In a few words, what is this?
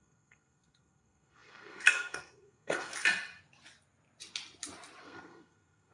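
footsteps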